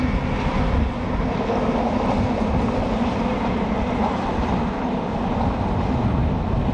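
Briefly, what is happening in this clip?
ČD Railjet passenger train hauled by a Siemens Taurus class 1216 electric locomotive running past at speed, a steady rush of wheel-on-rail noise and rumble from the passing coaches. The low rumble thins out as the last coaches go by.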